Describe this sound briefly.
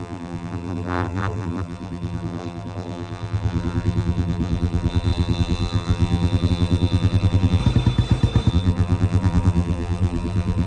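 Motorcycle engine running at low speed as the bike rolls in.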